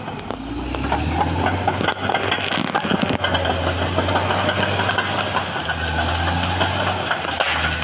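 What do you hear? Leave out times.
Caterpillar D6R XL crawler dozer's diesel engine working, its note rising and falling with the load as it pushes into trees and brush. Scattered sharp cracks of breaking wood.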